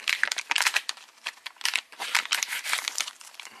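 Plastic packaging crinkling as it is handled: a bubble-wrap pouch and a small clear zip bag rustled between the fingers, in quick, irregular crackles.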